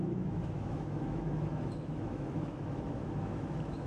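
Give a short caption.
Steady machinery noise of a workshop: a continuous rumble and hum, with a few sharp clicks.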